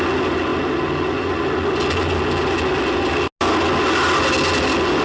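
Onboard microphone on a Space Shuttle solid rocket booster tumbling back down through the atmosphere after separation: a loud, steady rushing rumble of air over the booster. It cuts out completely for an instant about three and a half seconds in.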